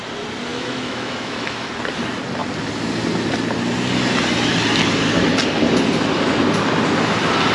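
Road traffic going by, growing steadily louder, with a low hum under the noise.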